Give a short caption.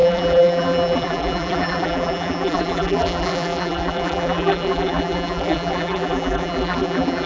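Container wagons of a freight train rolling past close by: a steady rumble of wheels on the rails.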